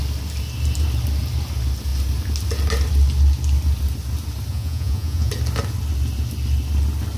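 Battered potato fritters deep-frying in hot oil in a metal kadhai, sizzling steadily over a low steady rumble. A few sharp clinks of a steel fork against the pan come as the fritters are turned and lifted out.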